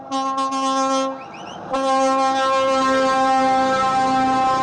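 Scania truck's air horn sounding two loud blasts, a short one of about a second, then a long one of about three seconds.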